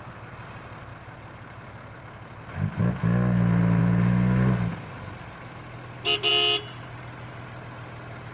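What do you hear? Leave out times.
Isuzu dump truck's diesel engine running under load and revving up hard several times, its rear wheels dug into soft dirt as it tries to drive out. A short horn toot sounds late on.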